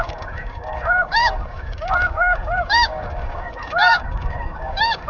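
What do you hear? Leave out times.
Snow geese calling: a continuous chorus of short, high honks, many overlapping.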